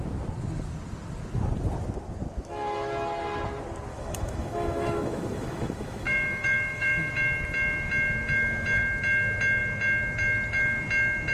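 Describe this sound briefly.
Locomotive air horn sounding for a grade crossing.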